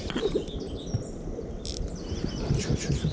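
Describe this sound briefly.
Birds chirping over close rustling and scattered knocks.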